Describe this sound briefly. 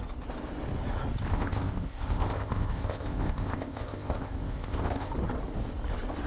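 Wind buffeting the microphone as a YT Decoy e-mountain bike rolls fast down a dirt singletrack, with the tyres rumbling over the ground.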